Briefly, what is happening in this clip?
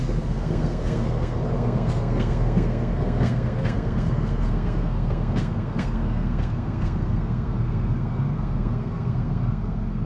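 Diesel Tilt Train passing.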